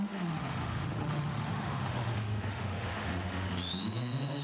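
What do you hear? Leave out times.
Rally car engines revving hard on a dirt course.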